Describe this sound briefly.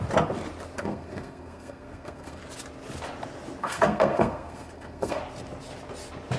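Clicks, knocks and a few ringing clanks of UTV parts and hand tools being handled and refitted.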